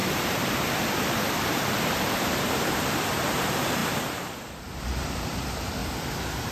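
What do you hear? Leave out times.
Flooded hill stream in spate, its churning muddy water making a steady, even rushing.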